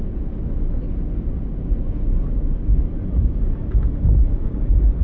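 New York City Q subway train running, heard from inside the car: a steady low rumble, with a few heavy thumps in the second half as the wheels pass over the track.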